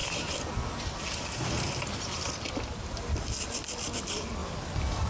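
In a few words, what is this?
rooster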